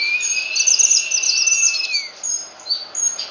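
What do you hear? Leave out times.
Cucak kinoy (blue-masked leafbird) singing.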